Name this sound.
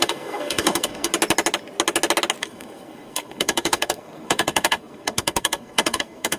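hammer and chisel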